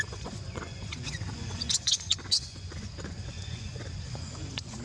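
Macaques squeaking: a quick run of four short, high squeaks about one and a half seconds in.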